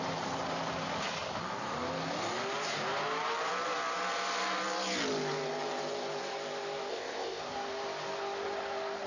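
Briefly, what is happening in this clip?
Twin-turbo Holden Camira drag car engine revving and launching hard.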